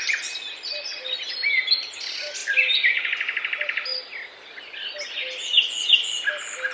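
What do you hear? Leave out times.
Daytime woodland birdsong: several songbirds singing and calling at once in overlapping chirps and rapid trills, over a faint steady hiss.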